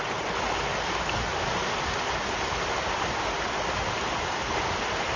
新興村, Chihshang Township - Irrigation waterway
Irrigation waterway, The sound of water, Streams waterway, Very hot weather
Zoom H2n MS+ XY